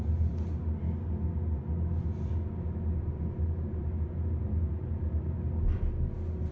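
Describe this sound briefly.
Schindler 330A hydraulic elevator car travelling between floors.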